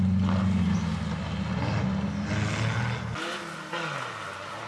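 Modified off-road 4x4 engine running loud and steady under load as it climbs. About three and a half seconds in the sound cuts abruptly to a quieter engine whose pitch falls.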